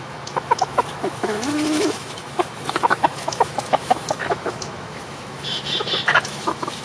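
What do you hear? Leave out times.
Cochin and Silkie bantam chickens clucking softly a few times, low and brief, among many small clicks and ticks as the birds peck at the ground.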